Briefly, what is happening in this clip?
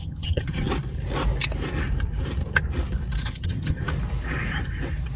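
Two people biting and chewing Pringles Harvest Blends potato crisps.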